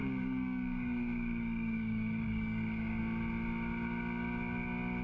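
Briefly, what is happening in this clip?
Motorcycle engine heard onboard while riding, its revs rising and falling through the bends.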